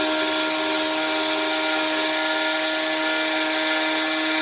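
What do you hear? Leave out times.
DeWalt router running at steady speed with a half-inch up/down-cut spiral bit, cutting grooves for plywood dividers in black walnut. The motor whine holds one even pitch throughout.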